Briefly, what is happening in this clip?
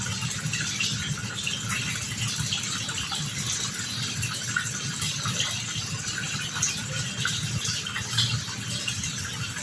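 Continuous light splashing and crackling of water in a concrete fish pond, with a low steady rumble beneath.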